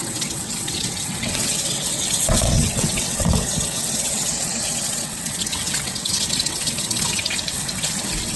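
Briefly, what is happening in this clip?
Kitchen tap running steadily into a sink while fresh fruit is washed under it. A few knocks break through.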